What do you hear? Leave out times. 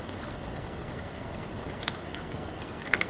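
Ragdoll cat eating softened, ground dry cat food.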